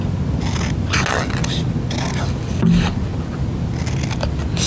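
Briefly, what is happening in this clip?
Small craft scissors cutting construction paper: a few quiet snips, spaced irregularly.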